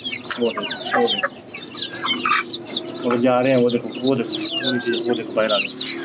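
A flock of Aseel chicks peeping continuously in many short falling chirps, with hens clucking among them. A longer, wavering call from a hen comes about three and a half seconds in.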